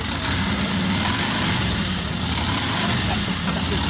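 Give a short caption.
A motor vehicle's engine running loudly nearby.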